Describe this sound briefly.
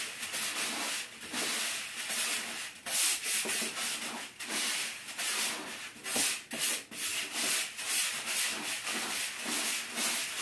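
Hands stirring trout chow fish-feed pellets through liquid flavoring in a plastic bucket. The pellets scrape against each other and the bucket wall in an uneven, continuous rustling and rubbing made of many short strokes.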